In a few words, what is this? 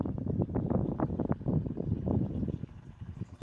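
rumble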